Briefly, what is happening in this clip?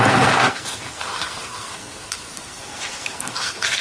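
A person slurping soup from a spoon.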